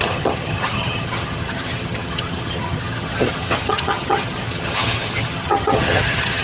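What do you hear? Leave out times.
Frogs grilling over a charcoal stove: scattered sharp crackles and pops.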